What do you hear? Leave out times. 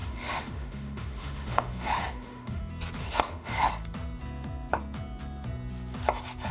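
Kitchen knife slicing through a tomato on a bamboo cutting board.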